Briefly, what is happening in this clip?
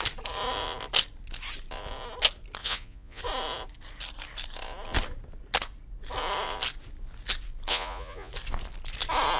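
A busy homemade foley track: many sharp knocks and clatters in quick succession, with noisy scraping stretches and voice sounds mixed in.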